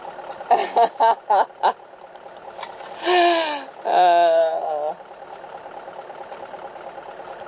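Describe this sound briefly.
Farm ute's engine idling steadily.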